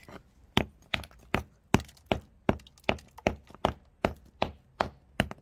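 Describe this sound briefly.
Hammer blows chipping the corrosion crust off a corroded wartime fuse on a stone paving slab.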